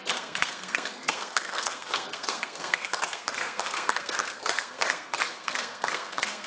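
Audience applauding with steady, dense hand clapping.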